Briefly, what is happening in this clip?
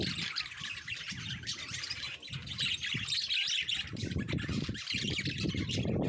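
A flock of budgerigars chattering: steady, overlapping warbles, chirps and squawks.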